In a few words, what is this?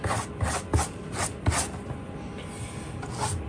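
paintbrush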